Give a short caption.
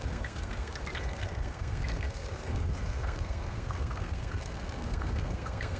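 Strong wind buffeting the phone's microphone during a bicycle ride, a steady gusting low rumble, with scattered light clicks and ticks on top.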